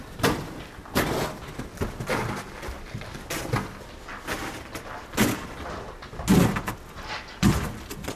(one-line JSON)
{"date": "2009-01-16 21:42:00", "description": "cracking snow in Stadt Wehlen: Germany", "latitude": "50.95", "longitude": "14.03", "altitude": "138", "timezone": "Europe/Berlin"}